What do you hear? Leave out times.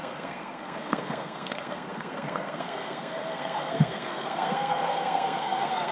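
Electric motor and gear drive of a Rochobby 1941 Willys MB 1:6 RC scale crawler whining as it drives.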